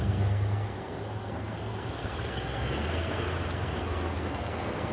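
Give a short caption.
A motorcade of SUVs and vans driving past one after another.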